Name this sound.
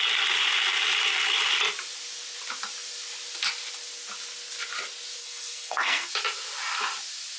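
blender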